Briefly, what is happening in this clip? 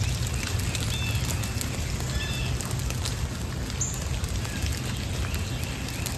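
Woodland ambience.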